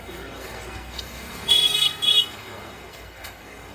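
A vehicle horn sounds two short honks in quick succession, the first a little longer than the second, over steady street noise.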